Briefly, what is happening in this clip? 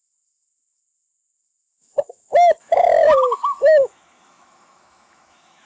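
Spotted dove, red collared dove and zebra dove calls mixed together: runs of short, repeated coos broken by pauses.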